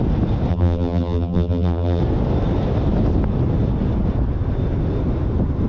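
Steady low rumble of a car driving: road and wind noise, with a faint high whine running through it.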